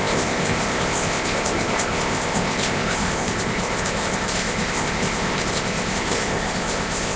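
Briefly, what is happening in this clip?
Duck breast sizzling steadily in hot oil in a frying pan, with a steady electrical hum from the induction hob underneath.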